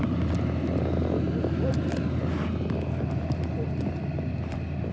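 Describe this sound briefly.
A vehicle engine running steadily, its pitch shifting slightly now and then.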